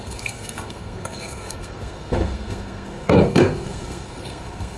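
Dishware clinking against a glass baking dish: a faint knock a little after two seconds in, then two sharp clinks about a third of a second apart.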